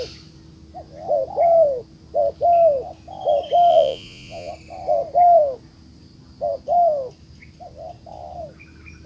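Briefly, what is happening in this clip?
Spotted doves cooing.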